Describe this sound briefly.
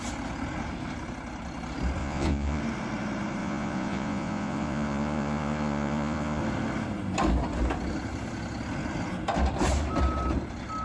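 Mack LR front-load garbage truck with an Amrep body working a dumpster.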